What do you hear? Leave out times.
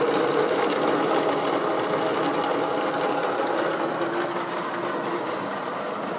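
Motorised cricket-bat pressing machine running steadily, its steel roller pressing a willow cleft under heavy pressure to compress the face of the bat blade.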